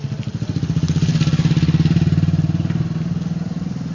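A motor vehicle's engine running close by with a fast, even pulse. It grows louder about a second in and eases off toward the end.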